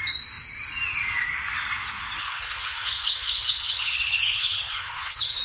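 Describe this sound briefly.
Birdsong: many birds chirping and whistling at once, a dense run of short calls over a steady hiss.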